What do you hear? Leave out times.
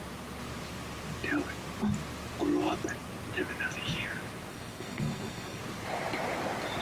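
A man whispering in short, quiet phrases over a faint steady hiss.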